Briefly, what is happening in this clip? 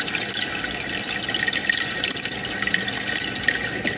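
Aquarium water bubbling and trickling steadily as air from an air stone rises through the tank in a stream of fine bubbles.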